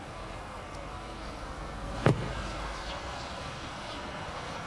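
A single thump of a football being kicked, about two seconds in, over quiet open-air ambience with a few faint bird chirps.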